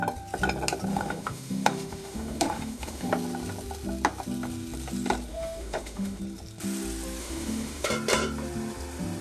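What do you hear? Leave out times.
Carrot and sweet potato sticks sizzling in sesame oil in a ceramic-coated frying pan, stirred with a wooden spatula that clicks against the pan.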